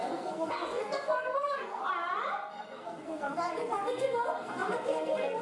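Speech only: actors' voices delivering stage dialogue, more than one voice, with a brief lull about halfway through.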